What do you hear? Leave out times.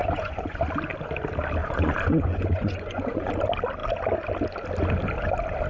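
Water sloshing and splashing against the side of a fishing boat over a continuous low rumble.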